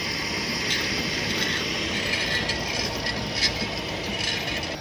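A heavy tow truck's diesel engine running steadily, with a hiss and a few faint clicks over it.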